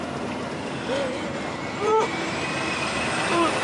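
Steady engine and road noise of a microbus, heard from inside the passenger cabin, with a few brief faint voices.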